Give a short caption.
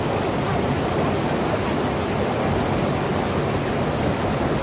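River rapids rushing over a rock ledge.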